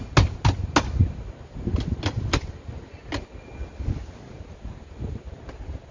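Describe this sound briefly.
Cordless drill/driver driving a screw to mount an outdoor motion sensor on a wooden wall.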